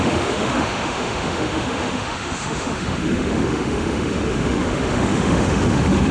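Sea surf washing onto the beach, a steady rush of breaking waves that swells louder near the end as a wave crests and breaks.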